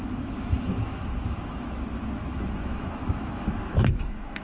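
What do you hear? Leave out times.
Windshield wiper arm and blade being worked against the windshield glass.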